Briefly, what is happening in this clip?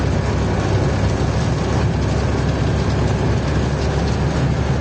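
Bus engine running steadily at cruising speed, heard from inside the cabin: an even, low hum with road noise and no change in pace.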